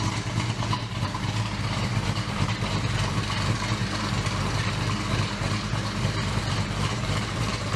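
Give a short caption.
1960 Studebaker Lark III's engine idling steadily, a constant low hum.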